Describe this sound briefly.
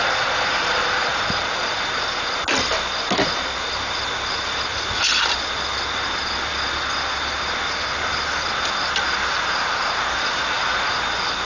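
Steady insect chirring, a thin high drone with a faint pulse above it, broken by four sharp clicks or knocks.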